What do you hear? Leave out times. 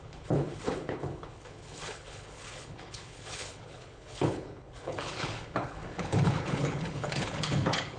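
Broom sweeping a wooden parquet floor: irregular scraping strokes, with a few sharper knocks among them.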